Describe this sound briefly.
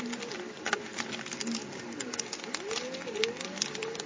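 Scattered light clicks and ticks of iron-on vinyl being weeded, the excess vinyl picked and peeled off its carrier sheet, over a faint steady room hum.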